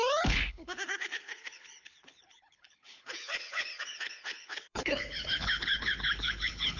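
Bursts of people laughing, opening with a short falling glide in pitch and cutting abruptly about four and a half seconds in to more rapid laughter.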